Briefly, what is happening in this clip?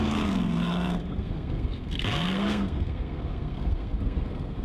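A Formula Offroad buggy's engine revs hard in repeated bursts as the buggy claws up a steep dirt hill. The pitch rises and falls again and again.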